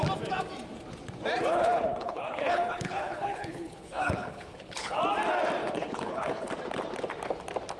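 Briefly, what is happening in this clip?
Men's voices calling out to one another during a football game on artificial turf, with several sharp thuds of the ball being kicked.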